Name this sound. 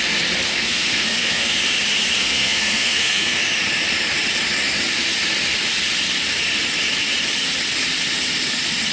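motorcycle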